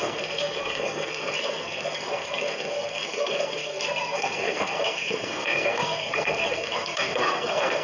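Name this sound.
liquid pouring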